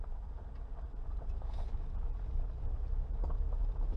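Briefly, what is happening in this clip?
Suzuki Jimny Sierra JB43 driving along a gravel forest track, heard from inside the cab: a steady low engine and road rumble with small scattered ticks and rattles from the gravel under the tyres.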